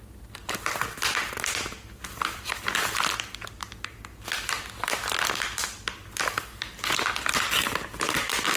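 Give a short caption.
Plastic snack packaging crinkling: a large snack bag and the small plastic wrappers of chocolate-covered candies being handled and opened.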